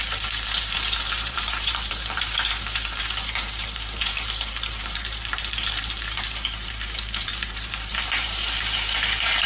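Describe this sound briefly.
Onion pieces frying in hot oil in a skillet: a steady sizzle full of fine crackles.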